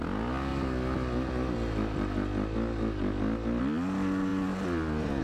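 Beta 500 RS single-cylinder four-stroke dirt bike with an FMF PowerCore 4 exhaust accelerating hard, its pitch climbing and wavering, then dropping briefly twice, about three and a half and four and a half seconds in, and climbing again.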